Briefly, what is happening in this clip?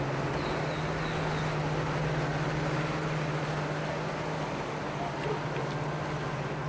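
Motorboat engine running with a steady hum, over a wash of water and wind noise.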